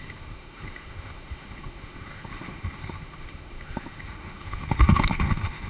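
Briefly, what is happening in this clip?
Mountain bike rolling fast down a dirt singletrack: tyres rumbling and crunching on the dirt, with small irregular rattles from the bike over bumps.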